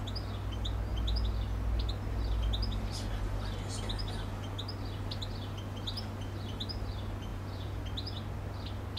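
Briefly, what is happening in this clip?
Small birds chirping.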